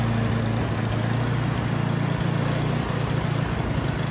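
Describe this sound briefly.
White Outdoor 30-inch gas snowblower engine running steadily.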